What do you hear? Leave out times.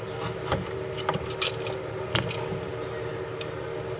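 Scattered clicks, taps and rubbing from hands handling and working a shoe sole.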